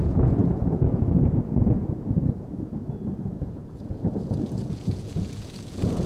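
Thunder rumbling, starting abruptly, dying down in the middle and building again near the end.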